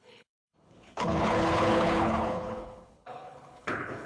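A loud, engine-like noise with steady tones starts abruptly about a second in, holds, then fades away. A sharp knock comes just before the end.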